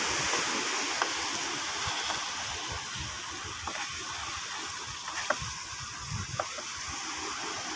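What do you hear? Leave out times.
Steady rushing of wind and surf at the shoreline, with gusts buffeting the microphone and a few light clicks.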